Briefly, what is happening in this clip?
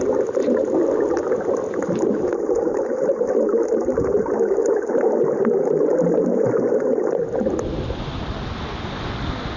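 Muffled underwater sound from a camera below the surface over a coral reef: a dense rush with scattered crackling clicks.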